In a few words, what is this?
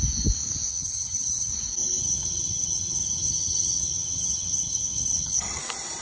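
insects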